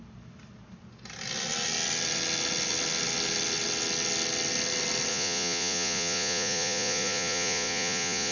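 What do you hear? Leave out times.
PetNet Feeder V2's motor turning the paddle arm in the food hopper on a feed cycle.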